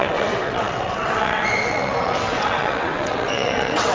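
Indoor badminton hall ambience under a rally: a steady background noise of the large hall with a few faint, short squeaks of shoes on the court mat.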